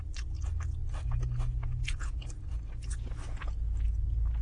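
A person chewing a mouthful of food: a scatter of irregular short clicks and crunches, over a steady low hum.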